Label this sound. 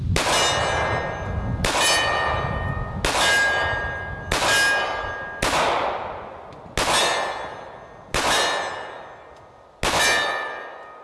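gunshots on steel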